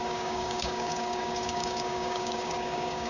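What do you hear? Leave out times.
A steady hum of a few fixed tones.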